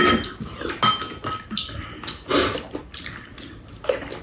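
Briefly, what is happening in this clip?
Spoons and chopsticks clinking and scraping against ceramic bowls in irregular light clinks, some with a brief ringing tone, over quiet eating noises.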